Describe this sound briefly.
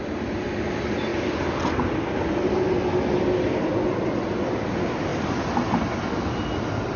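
Long intermodal container freight train rolling past on the rails.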